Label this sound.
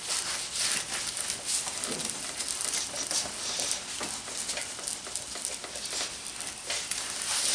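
dog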